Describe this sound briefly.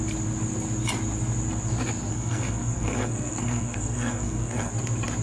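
A rabbit chewing peach, with small irregular crunching clicks, over a steady high-pitched insect drone and a low hum.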